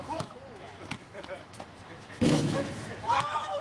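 A basketball bouncing on a gym floor with a few sharp smacks, then a loud, heavy slam about two and a half seconds in from a dunk attempt at a lowered hoop, with children's voices.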